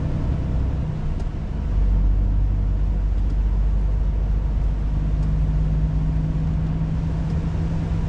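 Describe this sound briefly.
Volvo FH 500 truck's six-cylinder diesel running on the road, heard from inside the cab.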